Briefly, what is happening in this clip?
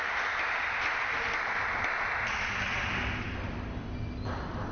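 Spectators applauding a won point.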